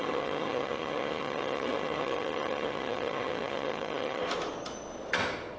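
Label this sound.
tube bender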